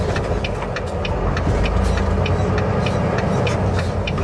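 Inside a semi-truck cab: the diesel engine running steadily, with a regular ticking about three to four times a second over it.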